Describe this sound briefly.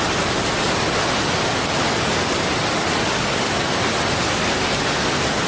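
Steady rushing hiss of water.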